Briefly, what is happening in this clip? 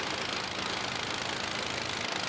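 Engine-driven rice thresher running steadily while bundles of rice stalks are fed into its drum: a low engine hum under a dense rushing, thrashing noise of straw and grain.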